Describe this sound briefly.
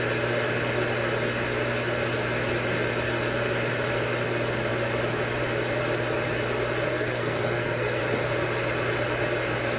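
Steady low hum under an even hiss, unchanging throughout: the constant drone of equipment or ventilation.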